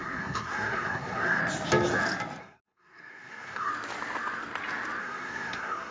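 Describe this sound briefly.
Aluminium kadai handled and set down on a gas stove.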